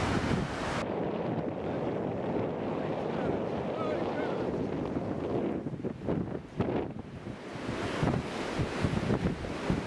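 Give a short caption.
Wind buffeting the microphone over the steady wash of surf on an open sea beach, swelling and dropping irregularly.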